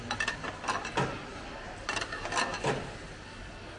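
Empty sushi plates being dropped one after another into a table-side plate-return slot. Each gives a short clink or clatter, several in all over the first three seconds.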